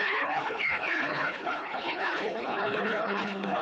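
Crowd chatter: many voices talking at once, overlapping so that no single speaker stands out.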